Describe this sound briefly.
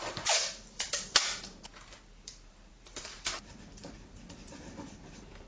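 Cardboard pieces being handled and worked on a desktop.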